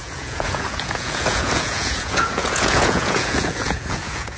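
Fabric cover on a personal watercraft rustling and scraping as it is pulled off the hull, with a sharp click at the very start and scattered small clicks.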